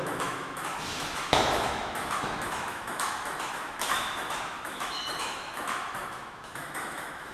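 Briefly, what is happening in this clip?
Table tennis rallies: the plastic ball clicking off the paddles and bouncing on the table in quick back-and-forth exchanges.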